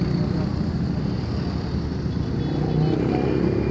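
Road traffic: car and motorcycle engines running in slow street traffic, a steady low rumble.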